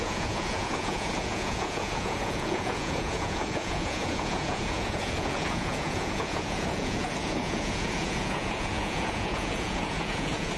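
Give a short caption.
Passenger train running on the track, heard from inside a carriage at an open window: a steady, loud rumble of wheels on rails with clickety-clack.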